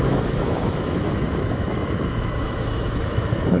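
Motorcycle engine running steadily at low road speed, with a continuous rush of wind and road noise.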